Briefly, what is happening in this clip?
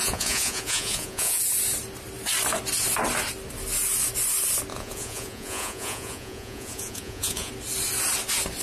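Pages of a hardcover book turned by hand: repeated dry paper rustles and swishes, some quick and some drawn out, over a faint steady hum.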